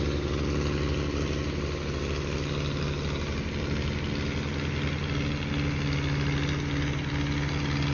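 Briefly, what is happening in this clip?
Diesel farm tractor engines working under load to pull a trailer stuck in mud.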